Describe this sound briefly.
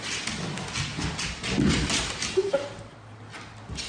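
Golden retriever puppies scuffling in a tug-of-war over a fabric cover: paws scrabbling on a wooden parquet floor and cloth rustling, in irregular bursts.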